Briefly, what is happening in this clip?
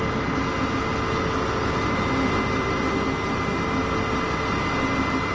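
Tracked asphalt paver's diesel engine running steadily.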